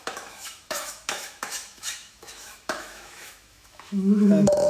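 Metal pans clinking and scraping: a stainless saucepan knocks against a frying pan as pasta and peas are tipped in and mixed, a quick run of sharp clinks for about three seconds. A person's voice comes in near the end.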